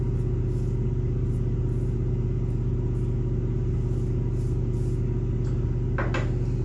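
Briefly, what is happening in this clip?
A few short scrapes of a Mühle R41 double-edge safety razor cutting lathered stubble, over a steady low hum.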